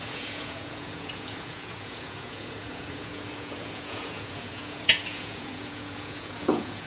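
Rui fish curry simmering and sizzling steadily in a kadai as raw potato slices are added to it. A sharp click about five seconds in and a softer knock a second and a half later.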